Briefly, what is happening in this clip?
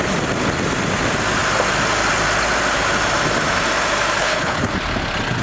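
Vehicle engine running steadily while driving over a dry, cracked lake bed, with a continuous rush of tyre and ground noise.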